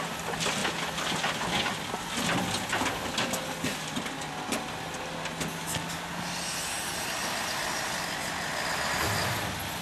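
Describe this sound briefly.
Heavy diesel engine of a Liebherr R974B hydraulic excavator running steadily under load as it digs and swings.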